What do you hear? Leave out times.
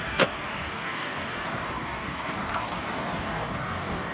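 Street traffic.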